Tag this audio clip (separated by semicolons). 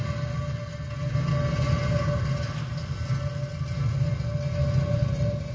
vault; drag; stone; field-recording; grind; crypt; foley; sarcophagus; foley-sound; ground; treasure; scrape; grinding; scraping; dragging; heavy; door; floor; basement